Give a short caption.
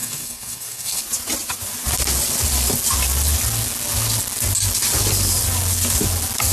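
Scattered clicks, taps and rustling from power cords and a plastic power strip being handled and plugged in, a few sharp clicks standing out.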